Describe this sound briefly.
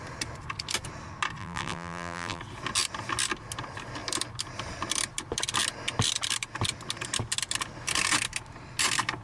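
A ratchet with a 7mm socket clicking in quick, irregular runs as it backs out a screw holding a lighting control module to its steel bracket, over a steady low hum.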